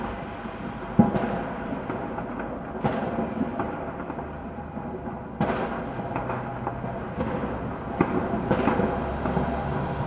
Rijeka, Croatia, Fireworks - 2014 Fireworks
31 December 2013, 23:50